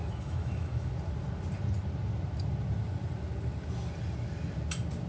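A steady low rumble with a few faint clicks, the clearest about five seconds in.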